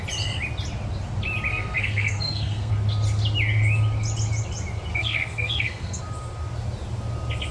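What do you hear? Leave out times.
Birds chirping and calling outdoors: many short high calls scattered throughout.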